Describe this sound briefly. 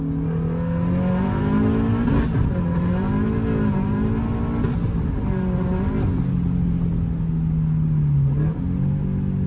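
Car engine running while driving, its pitch holding steady and slowly climbing.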